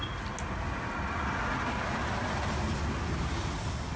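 Road traffic: a steady low engine rumble, with a passing car that swells and fades about two to three seconds in.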